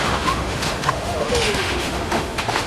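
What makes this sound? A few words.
chicken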